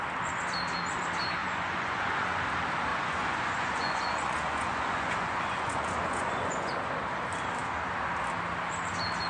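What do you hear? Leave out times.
Small garden birds chirping with short, high calls scattered through, over a steady outdoor hiss, with a few sharp clicks.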